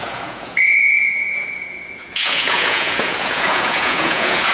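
A referee's whistle blown in one steady high blast about half a second in, lasting about a second and a half. It cuts off as a sudden loud, even wash of rink noise takes over.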